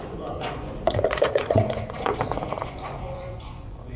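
Backgammon checkers and dice clacking on a wooden board: a quick flurry of clicks about a second in, then one sharper clack a little after two seconds.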